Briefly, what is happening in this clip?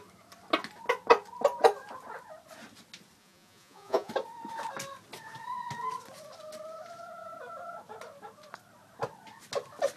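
Rooster clucking in quick clusters of short, sharp clucks.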